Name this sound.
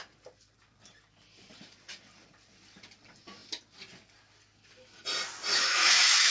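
air inverter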